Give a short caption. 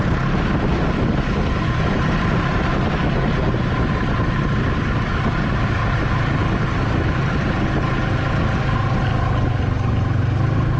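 Ski-Doo Expedition SE snowmobile engine running steadily under way, heard from the driver's seat, with only small wavers in its pitch.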